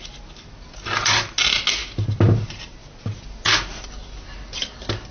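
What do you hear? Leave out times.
Aviation snips cutting a thin sheet of gold alloy into small pieces: a series of short, sharp metallic snips at an irregular pace, about a dozen in all, some coming in quick pairs.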